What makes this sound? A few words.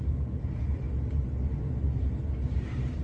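razor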